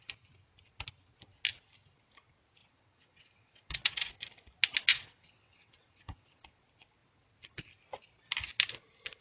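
Light clicks, taps and paper rustles of hands handling a clear acrylic stamp block on paper, bunched into quick flurries about three and a half seconds in and again about eight and a half seconds in.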